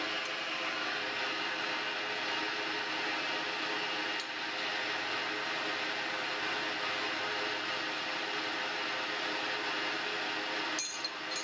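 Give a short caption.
Blanchard 18-36 vertical rotary surface grinder running under power, a steady machine hum with a few constant whining tones.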